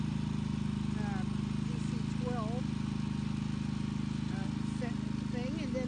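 A Predator 3,000/3,500-watt inverter generator running at a steady, even speed.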